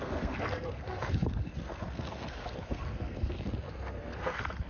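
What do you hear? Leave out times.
Light wind rumbling on the microphone over small waves lapping at the water's edge.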